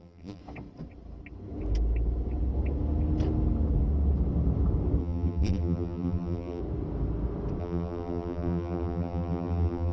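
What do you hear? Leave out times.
Car road noise heard from inside the cabin: tyre and engine rumble.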